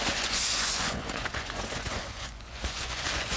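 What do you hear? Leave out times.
A soaked foam sponge squeezed and kneaded by hand in a bowl of thick soapy lather.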